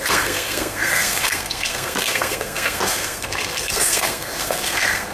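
Spotzero spin mop's wet cotton head scrubbing across a tiled floor, with a few sharp knocks from the plastic mop head and handle along the way.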